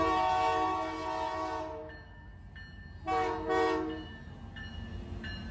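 Diesel locomotive air horn blowing a long blast, a short blast, then another long blast as the train passes close by, over the steady low rumble of the locomotive and rolling cars.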